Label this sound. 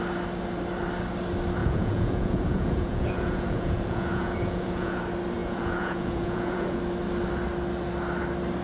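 train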